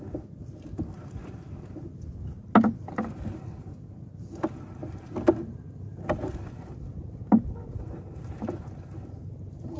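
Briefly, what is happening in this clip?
Fishing net being hauled in by hand over the bow of a wooden outrigger boat.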